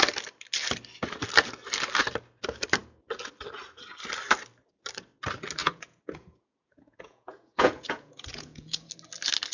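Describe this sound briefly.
Panini Prizm trading-card boxes and foil card packs being torn open by hand: a run of ripping and crinkling.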